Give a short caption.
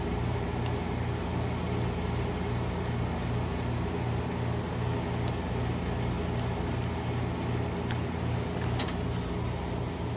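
Steady hum of a rolled ice cream machine's refrigeration unit running under its steel cold plate.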